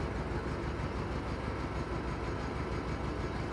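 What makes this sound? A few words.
boat engine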